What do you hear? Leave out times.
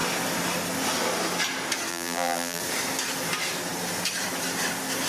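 A metal ladle stirring and scraping a frying masala in a large iron kadai, with frequent clicks and knocks of metal on iron. Under it are the sizzle of frying and a steady low hum.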